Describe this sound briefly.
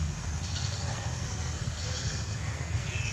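Birds chirping: short high calls scattered through, over a steady low rumble.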